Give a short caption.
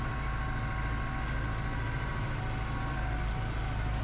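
New Holland TD85 tractor's turbocharged diesel engine running steadily under load, heard from inside the cab, pulling a disc harrow through ploughed ground. A turbo whine sits over the low engine note, with a few faint ticks.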